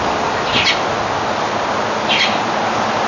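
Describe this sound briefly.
A bird chirping.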